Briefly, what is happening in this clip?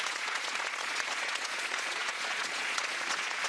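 Audience applauding, many hands clapping steadily at an even level.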